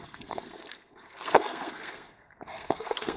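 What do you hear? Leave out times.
Shallow stream water splashing and churning around a hand net.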